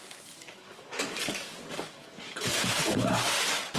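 Sneakers and their cardboard shoebox packaging being handled: rustling and light knocks, with a short burst about a second in and a louder stretch of rustling from about two and a half seconds in, lasting over a second.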